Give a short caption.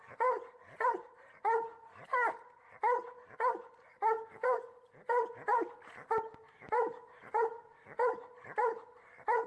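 Black and tan coonhound barking treed at a tree.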